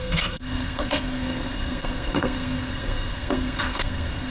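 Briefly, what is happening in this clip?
18650 lithium-ion cells clicking against each other and being set down on a cutting mat: about half a dozen sharp taps.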